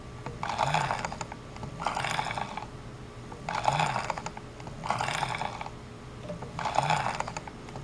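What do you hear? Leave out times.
Rotary selector switch of a Keysight U1231A multimeter being turned back and forth by a cycling rig.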